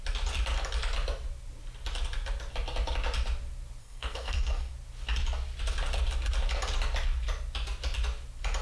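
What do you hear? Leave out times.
Typing on a computer keyboard: faint runs of keystrokes broken by short pauses, over a low steady hum.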